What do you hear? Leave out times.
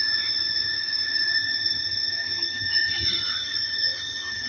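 Small 12 V DC cooling fan running on load.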